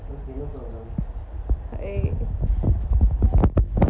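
A run of short, irregular knocks and thumps over a steady low rumble, loudest in the second half, with faint voices in the first half; the rumble and knocks fit a handheld phone camera being moved about.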